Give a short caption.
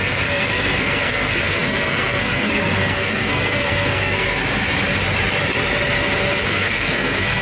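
Steady mechanical hum and hiss with a faint constant whine, unchanging throughout.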